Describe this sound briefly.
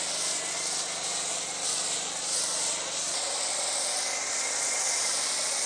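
Pressure washer spraying water over a car's bodywork in a rinse-aid rinse.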